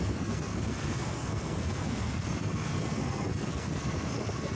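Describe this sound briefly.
Wind buffeting the microphone and water rushing past a moving boat.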